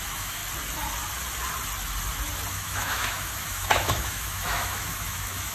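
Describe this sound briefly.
Chopped pickled mustard greens frying in oil in a pan, a steady sizzle.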